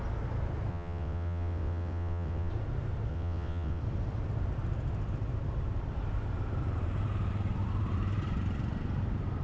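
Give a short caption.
Road traffic heard from within the flow of a busy city street: a steady low rumble of motorbike and car engines and tyres, with vehicles passing close by.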